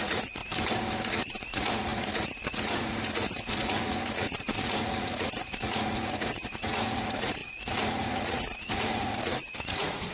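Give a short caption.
Automatic face-mask production machine with ultrasonic ear-loop welding running.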